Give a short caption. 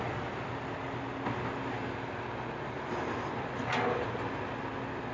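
Diesel engine of a Komatsu PC120-5 hydraulic excavator running steadily.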